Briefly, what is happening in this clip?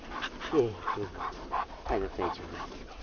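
Large Romanian shepherd dogs playing: about five short whines and yelps, each falling steeply in pitch.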